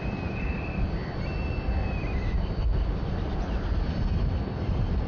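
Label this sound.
outdoor ambience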